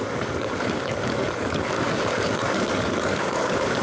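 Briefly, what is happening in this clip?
Lego 9V train motor running steadily, its wheels rattling along plastic 9V track, heard up close from a camera riding on the train.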